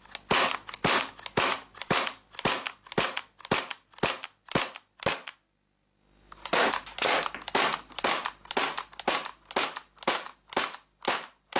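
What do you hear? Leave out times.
Tanio Koba VP70 airsoft pistol firing over and over.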